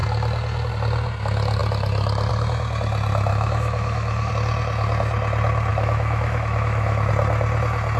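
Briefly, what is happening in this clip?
Mahindra Arjun Novo 605 DI-i tractor's diesel engine running steadily under load as it pulls a seed drill through ploughed soil.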